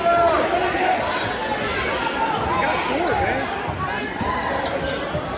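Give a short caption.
Basketball bouncing on a hardwood gym court under the steady chatter and calls of a large crowd of spectators.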